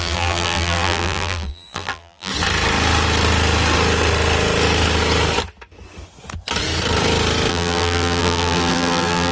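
Power drill with a step bit cutting through the wall of a bait barrel to enlarge a hole. It runs steadily in three long stretches and stops briefly about two seconds in and again about six seconds in.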